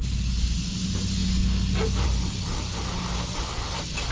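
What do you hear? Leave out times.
Iwata airbrush spraying paint.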